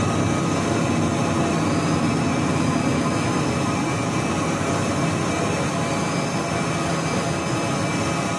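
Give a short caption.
600-head open-end rotor spinning machine running at full production, a loud steady whir with a few steady whining tones.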